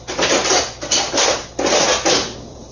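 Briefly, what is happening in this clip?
A salt shaker shaken hard over the pot.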